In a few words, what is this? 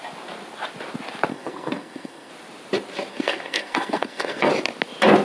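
clicks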